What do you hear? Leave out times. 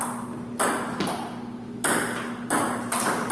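Table tennis rally.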